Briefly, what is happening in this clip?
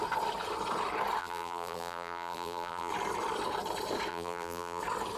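Steam wand of a Crux 15-bar pump espresso machine steaming milk in a stainless steel pitcher, the wand tip held deep in the milk: a steady, loud hiss.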